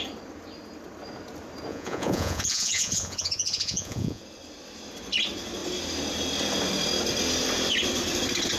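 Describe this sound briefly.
Several budgerigars chirping and chattering.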